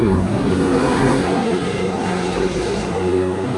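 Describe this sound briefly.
Mud-racing car engine running hard at high revs as it races through the mud.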